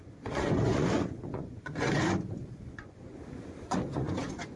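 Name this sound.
shovel scraping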